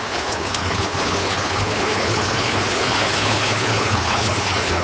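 Street traffic noise: a steady low hum under a wash of road noise, with a few faint clicks.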